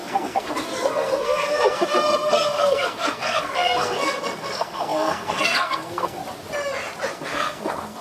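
A large flock of chickens clucking and calling over one another, many birds at once.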